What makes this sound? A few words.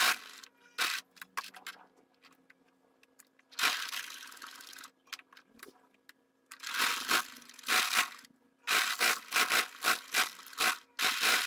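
sewing machine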